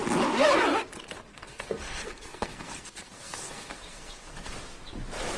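A zipper pulled in a quick burst, then scattered rustling and small clicks of handled gear, and another zipping pull near the end.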